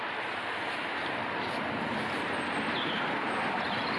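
Steady hiss of road traffic, swelling slightly louder toward the end, with a few faint ticks.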